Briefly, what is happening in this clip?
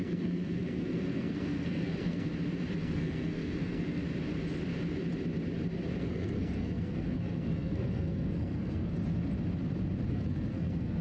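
Steady cabin noise of a Boeing 787-8 airliner taxiing, with the low hum of the engines at low thrust.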